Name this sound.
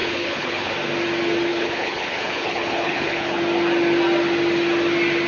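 machine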